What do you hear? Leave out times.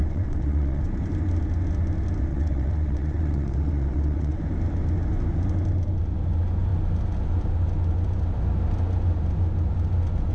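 Motorhome driving along a wet road, heard from inside the cab: a steady low rumble of engine and tyre-road noise.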